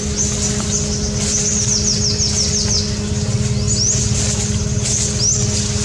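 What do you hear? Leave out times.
Small birds chirping, with quick high trills and short rising chirps, over a steady low hum.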